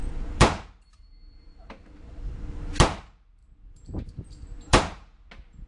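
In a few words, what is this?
pistol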